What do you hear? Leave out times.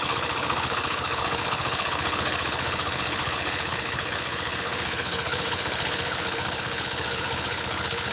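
VST Shakti 130 power tiller's single-cylinder diesel engine running steadily with a fast knocking beat while the walk-behind tractor works through field soil.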